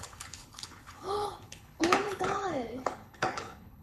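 Small plastic capsule pieces and wrappers crinkling and clicking as they are handled. A child's voice comes in about a second in and again from about two seconds, rising and falling in pitch, with no clear words.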